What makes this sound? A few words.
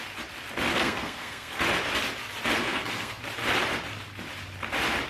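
plastic bag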